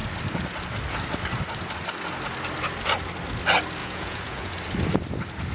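Pit bull-type dogs trotting on leash over brick paving, their paws and claws tapping quickly, with a dog giving two short high yips about two and a half and three and a half seconds in.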